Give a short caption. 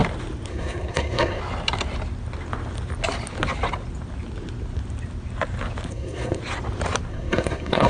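Cat toy packaging being handled: scattered sharp clicks and taps.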